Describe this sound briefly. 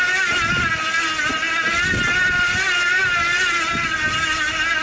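Cyclone 250 W, 24 V bottom-bracket motor whining as it drives the trike's chainset.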